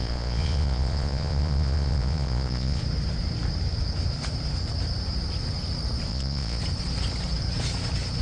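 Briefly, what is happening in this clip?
Insects trilling steadily in a high chorus, over a low rumble and occasional faint clicks.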